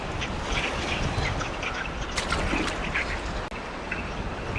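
Strong wind buffeting the microphone, with choppy lake water lapping and slapping against a small boat's hull in short splashes.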